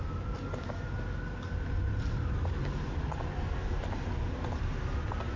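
Distant siren wailing slowly up and down over a low city traffic rumble, with a steady hum beneath and a few sharp ticks.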